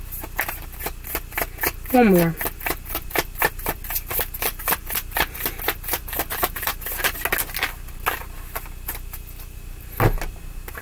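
A tarot deck being shuffled by hand: a quick, even run of card snaps, about five a second, lasting some seven seconds. Near the end a single thump, as of the deck knocking on the table.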